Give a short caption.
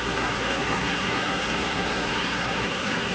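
John Deere utility tractor's diesel engine running steadily at PTO speed, about 2,100 rpm, with the bush hog rotary cutter engaged and mowing.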